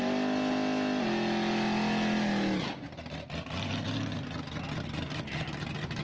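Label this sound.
car engine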